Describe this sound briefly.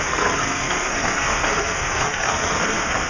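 Small hot-spring waterfall spilling down a rock face and splashing onto gravel.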